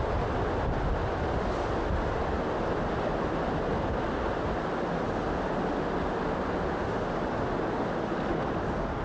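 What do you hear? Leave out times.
Steady rushing of the River Scavaig's falls, white water pouring over rock slabs into the sea loch, with a low rumble underneath.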